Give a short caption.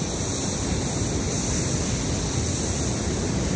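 Ocean surf and wind at the beach.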